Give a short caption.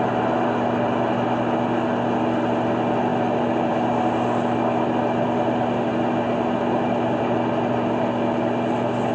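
Wood lathe running at a steady speed, its motor giving a constant hum with several steady tones, while it spins the workpiece as finish is rubbed onto it.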